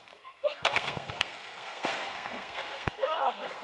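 Two people plunging into a river: a heavy splash about a second in, then a couple of seconds of churning, rushing water, with voices calling out near the end.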